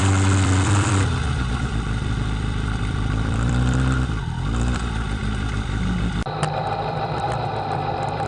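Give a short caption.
Kawasaki ZX-6R inline-four engine heard from an onboard camera over wind rush, its note falling steadily as the bike coasts down from speed with the rear tyre's sidewall split and deflated. After an abrupt cut the engine revs up and down a few times.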